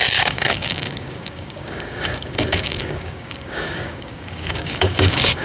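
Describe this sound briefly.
Handling noises as red 40-grit sanding discs are fitted to the six pads of a Bona FlexiSand DCS multi-head sander: scattered clicks and knocks.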